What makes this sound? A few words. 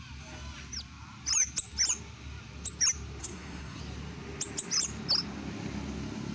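songbird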